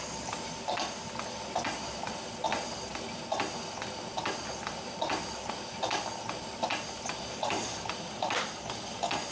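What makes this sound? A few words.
steam engine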